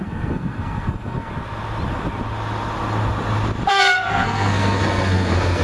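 TER regional train (Alstom AGC railcar) approaching and passing close by, its running noise and low hum building. It sounds a short horn blast about four seconds in.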